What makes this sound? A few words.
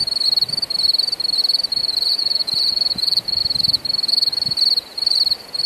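cricket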